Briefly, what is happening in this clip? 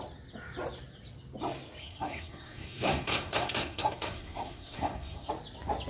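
A flock of backyard chickens clucking in a continuous run of short, quick calls while they feed on scattered grain.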